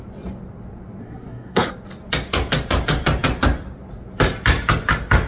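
Spatula knocking and scraping against a stainless steel mixing bowl while scooping out whipped butter: two quick runs of sharp taps, several a second, the second run the loudest.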